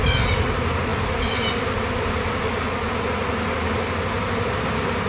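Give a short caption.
Steady hum of thousands of honey bees in flight around the hive entrance, a colony in a practice (dry-run) swarm, a sign the hive is out of space and preparing to swarm.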